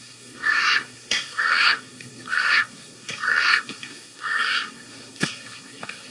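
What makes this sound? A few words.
duck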